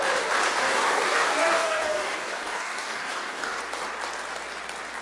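Audience applauding in a church sanctuary, slowly dying away.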